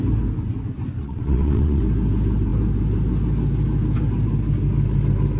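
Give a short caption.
The 1999 Chevy Silverado's 5.3 L V8, fitted with a Truck Norris camshaft, running steadily with a low rumble.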